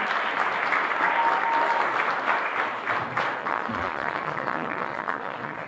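Audience applauding, the clapping fading away toward the end.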